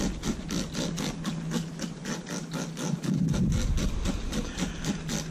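Hand trigger spray bottle pumped quickly, a rapid, even run of hissing spritzes misting soapy water onto the car's paint to wet it for a vinyl stripe. A faint steady low hum runs underneath.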